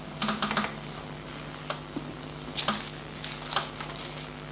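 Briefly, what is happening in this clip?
Several short clusters of light clicks and taps, over a steady low hum.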